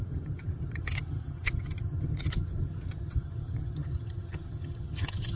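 Steady low wind rumble on the microphone, with scattered short crackles and rustles, the densest cluster near the end.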